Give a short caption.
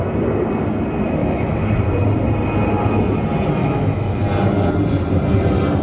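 Jet engines of a JAL Boeing 737 climbing out after takeoff and passing overhead.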